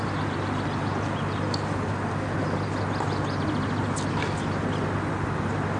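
Outdoor park ambience between tennis points: a steady low hum with faint birdsong chirping in the trees, and a single faint click about three seconds in.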